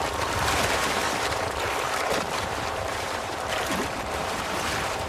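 Heavy splashing and churning of river water as a crocodile lunges among wildebeest stampeding through the shallows, with many sharp splashes throughout.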